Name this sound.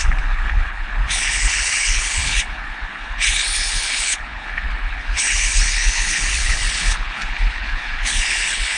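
spray can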